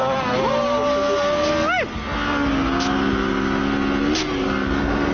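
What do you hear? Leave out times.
Kawasaki Z650's parallel-twin engine pulling away from a stop, its pitch rising as the bike accelerates.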